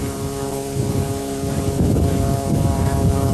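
Wind buffeting a camcorder microphone, in gusts that grow stronger about halfway through, over a steady droning hum.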